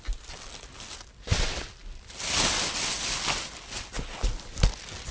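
Plastic wrapping rustling and crinkling as packed resin doll parts are handled in a cardboard box, loudest in the middle, with a few light knocks and taps scattered through.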